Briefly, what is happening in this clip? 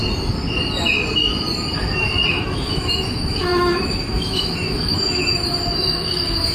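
Indian Railways passenger coaches of the Aronai Express rolling past close by: a steady, loud rumble of wheels on rail.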